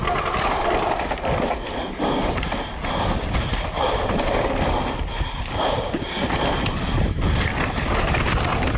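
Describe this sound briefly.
Mountain bike descending a dirt singletrack at speed: wind rushing over the camera microphone, tyres rolling on dirt and the bike rattling over bumps, with no engine.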